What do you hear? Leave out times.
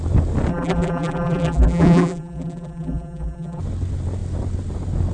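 A vehicle engine running at a steady low drone while travelling over a rough dirt road.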